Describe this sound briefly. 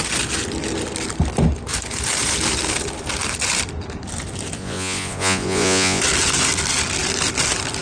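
Clear plastic bags crinkling as silicone intake couplers are unwrapped and handled.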